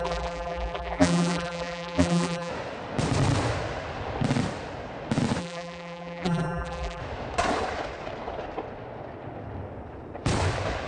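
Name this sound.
fireworks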